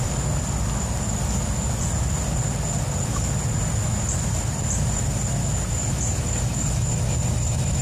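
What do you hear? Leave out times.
Insects trilling in one steady high-pitched tone over a constant low background rumble.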